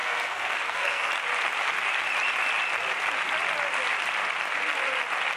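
Large theatre audience applauding steadily, a dense wash of clapping.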